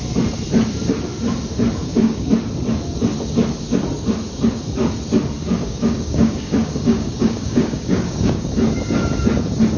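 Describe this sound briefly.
BR Standard Class 9F steam locomotive under way, its exhaust chuffing in a steady, quick rhythm over a hiss of steam and train noise, heard from the carriage right behind the tender.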